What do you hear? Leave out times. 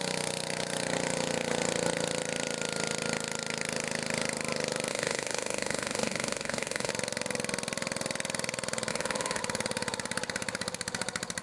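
International Harvester garden tractor engine running hard while pulling a weight-transfer sled.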